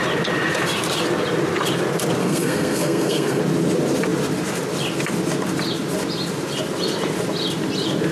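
Birds chirping outdoors over a steady low background noise, with a few small clicks and taps of hand tools on the carburettor jets.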